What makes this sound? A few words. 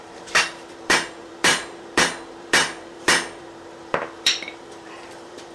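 hammer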